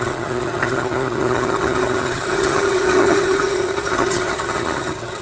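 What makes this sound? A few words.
tube radio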